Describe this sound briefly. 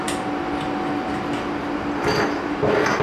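Light metallic clicks and clinks from a braided metal bidet supply hose and its fittings being handled: a few scattered ticks.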